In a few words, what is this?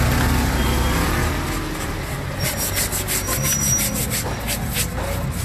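vehicle engine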